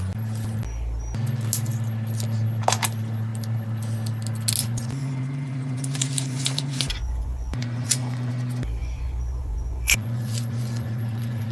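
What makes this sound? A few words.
tripod handling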